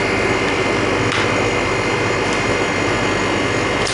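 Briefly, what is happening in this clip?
Steady mechanical hum and hiss of an LCD freezer machine's cooling unit running, with two short clicks as the frozen Note 8 screen is handled on its cooling plate.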